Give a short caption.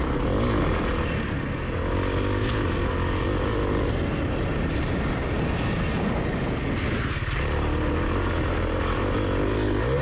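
Kawasaki KLX300's single-cylinder four-stroke engine running under way on a dirt trail.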